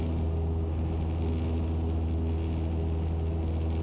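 Cessna 172's piston engine and propeller droning steadily at climb power, heard inside the cockpit as a deep, even hum with steady overtones.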